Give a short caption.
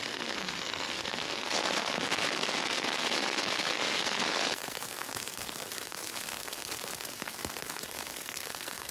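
Heavy rain falling on a backpacking tent.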